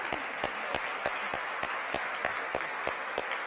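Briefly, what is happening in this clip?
Audience applauding.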